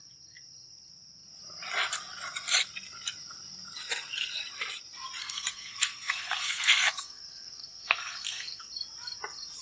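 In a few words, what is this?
cricket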